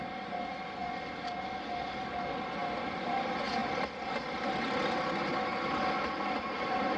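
Level-crossing warning bell ringing steadily as a train approaches; the train's running noise grows louder from about two and a half seconds in.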